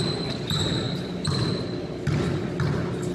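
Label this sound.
basketball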